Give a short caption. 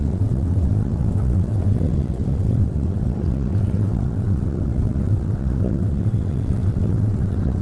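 Wind buffeting the microphone outdoors by the sea: a loud, steady low rush with no distinct events.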